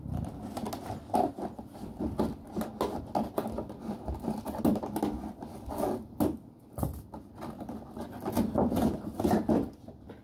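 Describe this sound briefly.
Scissors cutting and hands tearing and handling a toy box's cardboard and plastic packaging: scattered snips, clicks, crinkles and scrapes.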